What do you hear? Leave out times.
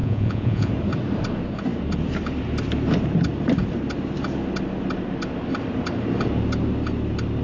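Inside a moving car: steady engine and road noise.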